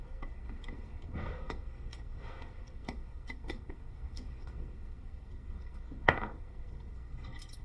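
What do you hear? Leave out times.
Small metal clicks and clinks of a screwdriver and the two Phillips screws that hold the lever on a BelGAS P300 gas regulator's cast body as they are worked loose.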